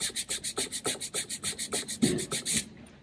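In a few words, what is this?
nail file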